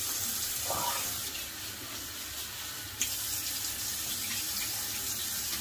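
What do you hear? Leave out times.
Bathroom sink tap running steadily into the basin.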